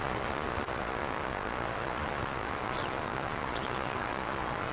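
Steady rushing outdoor ambience, with a couple of faint high chirps past the middle and one short, sharp rising call near the end.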